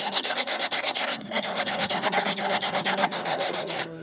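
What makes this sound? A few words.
woodworking hand tool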